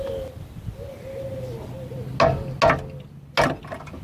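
Three sharp metal knocks, two close together just past halfway and a third almost a second later: a hammer struck against the bared pistons of a Renault Clio engine block stripped for inspection.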